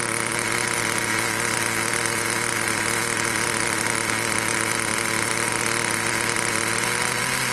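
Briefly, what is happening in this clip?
Traxxas 2.5 nitro two-stroke RC engine idling steadily.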